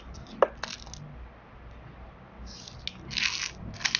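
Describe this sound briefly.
Plastic airsoft BBs clicking and rattling as they are pressed one at a time into a gas blowback pistol magazine, a scatter of small sharp clicks with a few short bursts of hiss between them.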